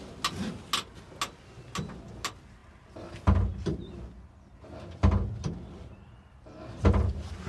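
Brake pedal of a 1952 Willys truck being pressed and released over and over: a run of light clicks, then three heavy thumps a little under two seconds apart.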